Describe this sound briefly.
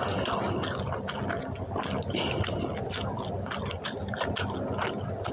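Close-up wet chewing and lip smacking on a mouthful of rice and fish curry, with many short, irregular clicks.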